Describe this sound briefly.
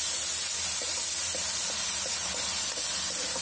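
Crushed onions sizzling in hot refined oil in an aluminium kadai, with a steel ladle stirring and tapping lightly against the pan, as the onions fry towards golden.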